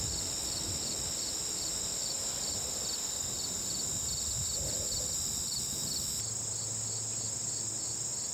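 Late-summer insect chorus of crickets in grassland: a steady high-pitched drone with a regular chirp pulsing about three times a second over it, the chirping stopping about six and a half seconds in.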